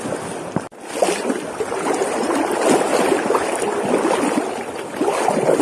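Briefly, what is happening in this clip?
Shallow sea water sloshing and lapping, with irregular small splashes.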